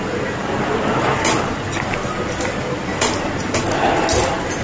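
A cooking utensil clinking and scraping against a steel pot as boiled chowmein noodles are stirred: several short, sharp clinks spread across a few seconds over a low steady background.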